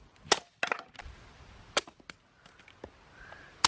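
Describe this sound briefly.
Hatchet chopping kindling: a series of sharp, irregularly spaced chops as the blade strikes and splits a short board stood on end on a stump chopping block, with the wood cracking apart.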